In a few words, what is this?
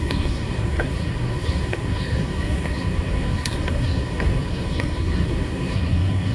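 car key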